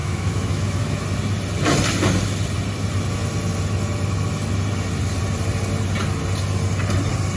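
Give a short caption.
Diesel engine of a Hitachi ZX210F amphibious excavator running steadily under work, with scattered short clanks and knocks as the bucket digs into the muddy bank.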